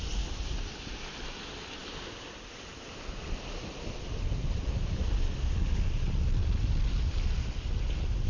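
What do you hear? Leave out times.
Sea waves breaking and washing over shoreline rocks, a steady surf hiss that swells and ebbs. Wind buffets the microphone.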